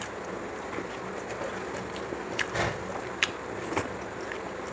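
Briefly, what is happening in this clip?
Eating with the hand from a metal plate: fingers mixing rice and curry against the plate, with chewing and mouth smacks. These come as scattered short clicks and smacks over a quiet background.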